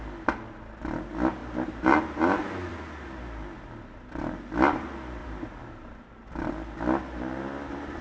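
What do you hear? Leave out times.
Honda Civic EJ1's engine heard at the exhaust tailpipe, idling and blipped about a dozen times with quick throttle revs that rise and fall back to idle.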